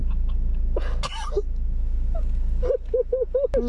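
A person coughing and gagging while a COVID-19 test swab is taken: a short burst about a second in, then a quick run of short choked vocal sounds near the end. A steady low hum from an idling car runs underneath.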